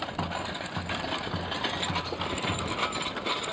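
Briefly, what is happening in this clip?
Wooden-wheeled cannon carriage and handcart rattling and clattering as they roll over brick paving, mixed with the shuffle of many marching feet.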